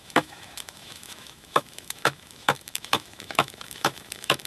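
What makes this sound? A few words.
knocks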